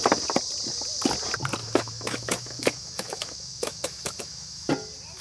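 Irregular wet squelches and smacks of bare hands working whole chickens through a yogurt marinade on a metal plate, with one sharper knock about four and a half seconds in. A steady high insect drone runs underneath.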